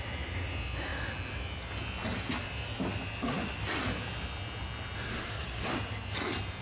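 A low, steady electrical hum, with several brief faint taps scattered through the second half.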